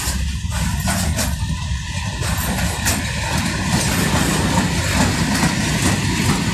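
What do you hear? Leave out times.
Container flat wagons of a freight train rolling past close by: a steady low rumble of steel wheels on the rails, with many short clicks and knocks from the wheels and couplings.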